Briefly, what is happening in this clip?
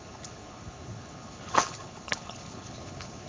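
Dry firewood sticks being handled and shifted against stones while laying a fire, giving scattered sharp clicks and knocks over a steady hiss.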